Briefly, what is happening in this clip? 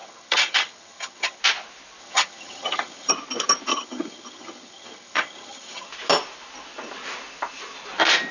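Small metal parts of a cut-off saw's vise and base being handled and fitted together on a wooden workbench: irregular clinks, taps and knocks.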